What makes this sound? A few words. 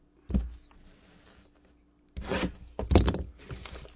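plastic wrap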